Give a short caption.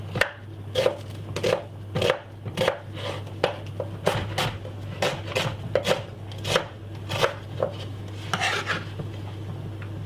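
Kitchen clatter at a stainless steel cooking pot: irregular sharp knocks of utensils and knife work, some in quick runs, over a steady low hum.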